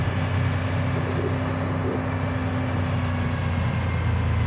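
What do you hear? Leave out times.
An engine running steadily: a low hum with a fainter high whine that drifts slowly lower.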